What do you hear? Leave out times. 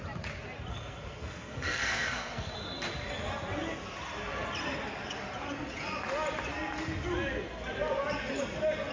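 A basketball bouncing on a hardwood gym floor during a game, with voices in the background.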